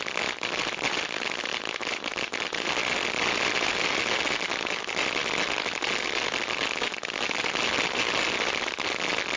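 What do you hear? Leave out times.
Black Cat 200 g consumer firework fountain spraying red and green glitter sparks with a loud, dense hiss full of crackling pops.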